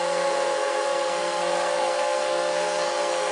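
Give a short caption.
A steady hum of several held tones with a slight waver, and a few faint ticks.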